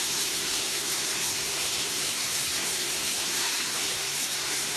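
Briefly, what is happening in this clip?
Adhesive tape slitting and rewinding machine running over a constant rushing noise.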